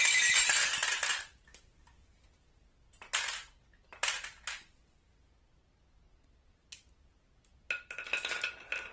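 Glass marbles clattering down a toy xylophone, striking bright ringing notes from its bars as they tumble into a plastic toy truck bed. The rattle stops about one and a half seconds in, a few single clinks follow, and a second burst of clattering and notes starts near the end.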